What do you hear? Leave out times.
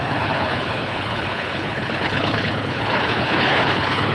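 Engines of 4x4 trail vehicles, a Jeep and an early Ford Bronco, running at low speed as they crawl up a rocky trail, with several brief louder bursts.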